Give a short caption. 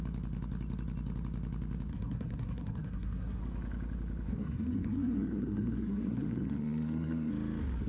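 Can-Am Renegade 1000 ATV's V-twin engine idling steadily.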